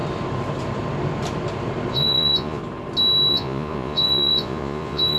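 Countertop infrared oven's timer signalling the end of its cycle: three short high-pitched beeps about a second apart, then a longer beep near the end. This is the cue that the warming time for the steak is up.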